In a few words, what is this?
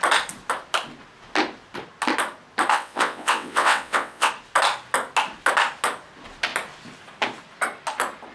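table tennis ball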